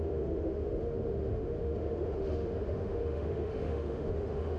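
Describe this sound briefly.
Steady rumble of riding a bicycle through city traffic: tyre and wind noise on the bike's camera microphone, with cars passing in the lanes alongside.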